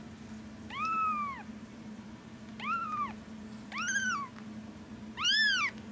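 Palm-sized orange-and-white baby kitten mewing four times, each a short high cry that rises and falls in pitch; the last cry is the loudest.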